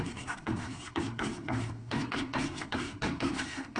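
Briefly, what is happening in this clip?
Chalk writing on a blackboard.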